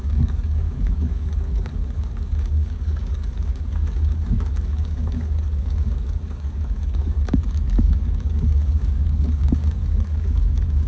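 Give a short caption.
Low, steady rumble of a car driving.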